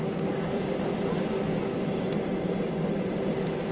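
Steady cabin noise of an Airbus A319 taxiing, its jet engines running at low power with an even low drone under a hiss of air.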